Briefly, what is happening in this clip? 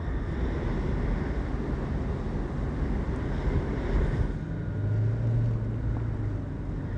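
A 1986 Peterbilt 359's B-model Caterpillar diesel heard from inside the cab while under way, with a steady drone and road rumble. The engine note steps in pitch several times as the driver works through the gears of the 13-speed transmission.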